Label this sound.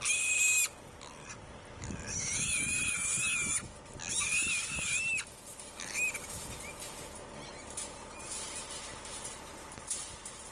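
pig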